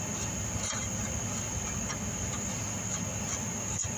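Light metallic clicks from a nut being spun by hand onto a strut mounting bolt: scattered ticks, with two sharper clicks about half a second in and near the end, over a steady high-pitched hum.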